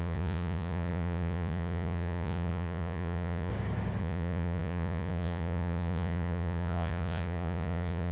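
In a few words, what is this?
diesel engine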